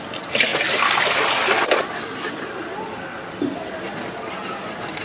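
Water pouring for about a second and a half, ending with a sharp knock, then a faint small clatter.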